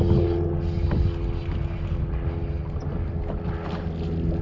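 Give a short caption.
A boat motor running steadily with a low, even hum, with scattered sharp clicks and knocks and a couple of brief hisses over it.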